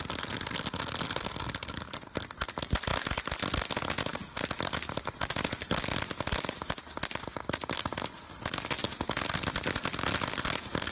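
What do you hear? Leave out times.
Ground fountain firework spraying sparks: a steady hissing rush full of rapid sharp crackling pops.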